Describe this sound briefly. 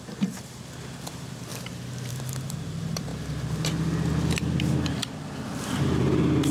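A few light clicks and knocks of hands handling a plastic box.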